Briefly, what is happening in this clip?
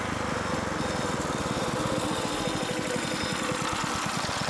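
Mini bike's small engine at full throttle with its governor disconnected, growing louder and higher as it approaches.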